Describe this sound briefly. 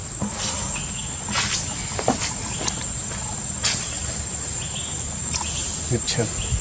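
A steady, high-pitched insect drone holding one unbroken tone, with scattered light clicks and a few short chirping calls.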